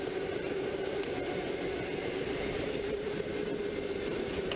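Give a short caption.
Electric go-kart motor whining steadily at speed, heard from the driver's seat.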